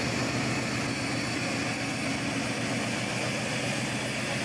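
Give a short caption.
Class 56 diesel-electric locomotive's Ruston V16 diesel engine running steadily as it hauls a freight train slowly past, a low pulsing engine note at an even level.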